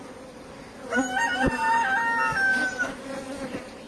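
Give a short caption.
Honey bees from an open hive buzzing steadily.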